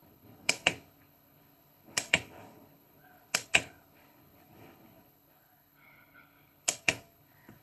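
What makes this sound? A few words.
relay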